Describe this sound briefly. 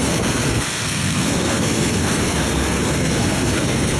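Floodwater rushing in a fast, muddy torrent, with rain falling.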